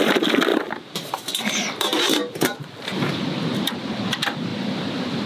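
Ice cubes clattering and clinking into the metal box of a draft beer server, packed around its radiator to chill it. About three seconds in this gives way to a steady hiss with a few light knocks as a wooden folding table is opened.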